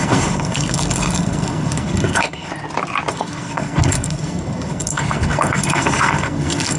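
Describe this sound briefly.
Cast orgonite pucks, resin set with metal shavings, being pushed out of a silicone mould and set down on wooden deck tiles: irregular clicks and knocks, with a low steady hum underneath.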